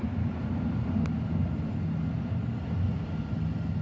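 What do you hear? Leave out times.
Tram running, heard from inside the passenger car: a steady low rumble with a thin whine that glides up and down in pitch as it speeds up and slows, and a few sharp clicks.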